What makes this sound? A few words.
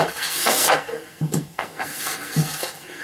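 cardboard box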